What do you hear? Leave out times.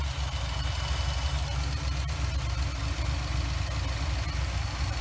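Ford 302 (5.0 L) small-block V8 of a 1988 Mustang GT, fuel-injected by a Holley Terminator X, running steadily at idle just after being started.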